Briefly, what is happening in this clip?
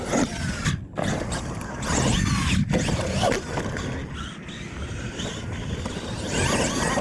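Radio-controlled monster truck's motor and gears whining, rising and falling in pitch with the throttle.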